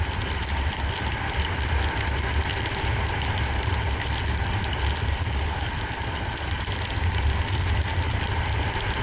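Wind from tandem paraglider flight buffeting the action camera's microphone: a steady low rumble with crackling.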